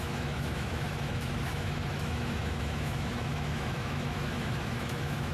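Steady low hum and hiss of an electric fan running, with a few faint ticks.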